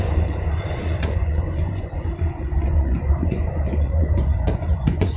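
Scattered light clicks and taps as a GFCI outlet and its short wires are handled and worked into an RV's outside outlet box, over a steady low rumble.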